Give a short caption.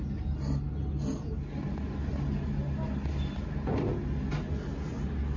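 Restaurant indoor ambience.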